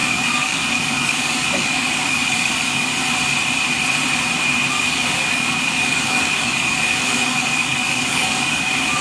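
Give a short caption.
Horizontal band sawmill running.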